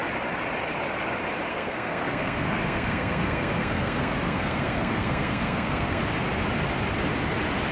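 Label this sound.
waterfall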